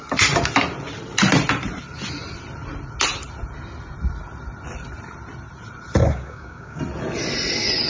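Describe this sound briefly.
Kitchen handling noises at a gas stove: irregular clicks and knocks of frying pans and a plastic oil bottle being handled.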